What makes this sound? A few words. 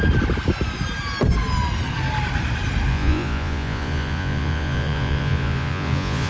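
siren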